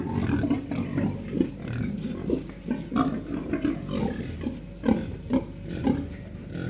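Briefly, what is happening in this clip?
Pigs grunting over and over, low grunts in a dense unbroken run.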